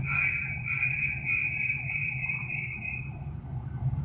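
Acoustic feedback howl from the Ezviz H3 3K camera's speaker: the phone's two-way-talk microphone picks up the speaker and loops it, giving a steady high whistle that pulses slightly and stops about three and a half seconds in.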